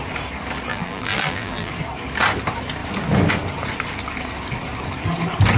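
Three-month-old pitbull puppy gnawing raw chicken on the bone: wet chewing with a few sharp, irregular crunches. A low rumble starts near the end.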